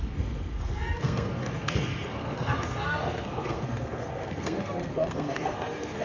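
Sports hall background during handball practice: scattered knocks of handballs bouncing on the hall floor over a constant mix of indistinct voices.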